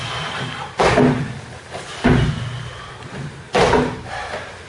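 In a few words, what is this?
box jump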